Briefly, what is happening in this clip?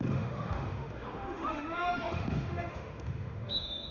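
Basketball game on a hardwood gym floor.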